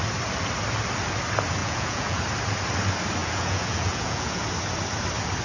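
Steady rush of running water from a small rocky mountain stream.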